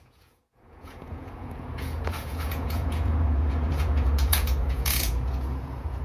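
Keyless chuck of a cordless drill being twisted by hand to change bits, with ratcheting clicks and scattered sharp metallic clicks as the bit comes out and the hex bolt driver goes in, over a low steady hum. It starts about half a second in.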